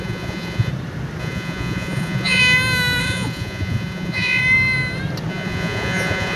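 A cat meows twice: a drawn-out meow of about a second, then a slightly shorter one a second later, over a steady low background rumble.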